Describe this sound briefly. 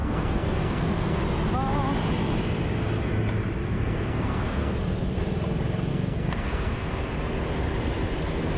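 A Yamaha Grand Filano Hybrid scooter's 125 cc single-cylinder engine pulling out and riding in city traffic, buried in heavy, steady wind and road noise.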